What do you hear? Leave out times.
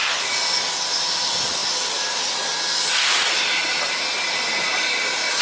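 Steam locomotive standing in steam.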